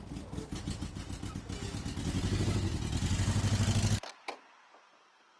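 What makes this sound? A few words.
van engine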